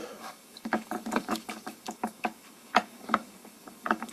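Irregular light clicks and knocks, several a second with short pauses, from hand-cleaning a freshly printed resin part in isopropyl alcohol.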